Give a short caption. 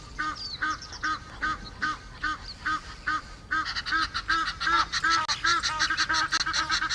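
Birds calling in a fast, rhythmic series of harsh, honking notes.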